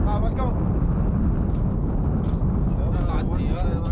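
Several people talking in brief snatches over a steady low rumble.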